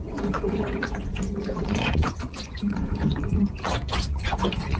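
Water lapping and slapping against the wooden hull of a small sailboat under way, with sharper splashes about two and four seconds in.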